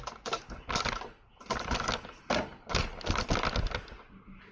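Kitchen handling clatter: a quick, irregular run of clicks and knocks that thins out and fades near the end.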